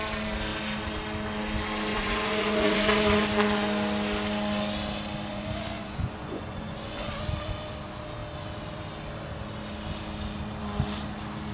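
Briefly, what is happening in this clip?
Goosky Legend S1 electric RC 3D helicopter flying: a steady motor whine and rotor buzz that shifts in pitch as it manoeuvres.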